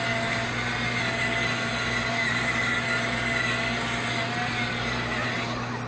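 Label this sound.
pepper grinder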